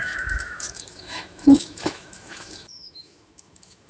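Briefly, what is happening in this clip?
A quick run of four short, harsh animal calls.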